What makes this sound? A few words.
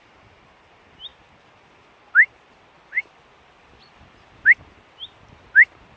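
songbird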